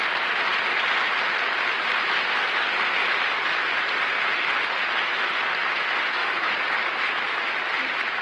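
Studio audience applauding steadily, thinning slightly near the end.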